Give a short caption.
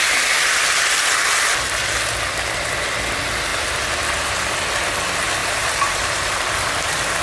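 Chicken pieces searing in a hot enamelled cast-iron pot.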